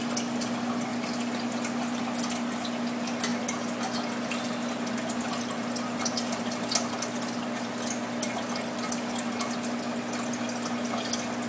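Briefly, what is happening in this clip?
Aquarium filter running in a turtle tank: a steady low motor hum under water trickling and dripping at the surface, with many small scattered drips and plinks.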